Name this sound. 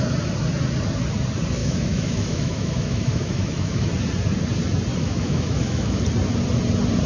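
vehicle engine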